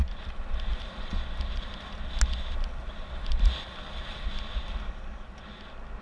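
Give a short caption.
Mountain bike ridden fast over a gravel forest trail: wind buffeting the microphone in a surging low rumble, with tyre crunch and short rattles and clicks from the bike over bumps.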